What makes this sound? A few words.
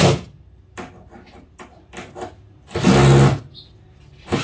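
drill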